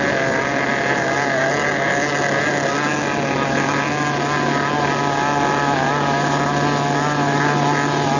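Motorboat engines running steadily, heard from aboard a boat under way: a low steady hum under a higher, slightly wavering engine whine, with water and wind noise.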